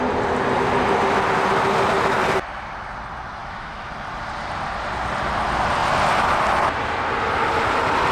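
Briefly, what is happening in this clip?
A series of heavy diesel trucks passing one after another: engine and tyre noise swells as each approaches and fades as it goes by, with abrupt cuts between passes.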